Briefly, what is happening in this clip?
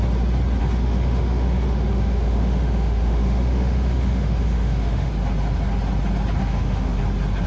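Diesel engines of a silage truck and a Claas Jaguar forage harvester chopping corn, heard from inside the truck's cab.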